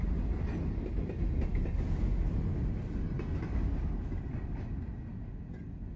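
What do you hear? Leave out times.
Freight train of covered hopper cars rolling past.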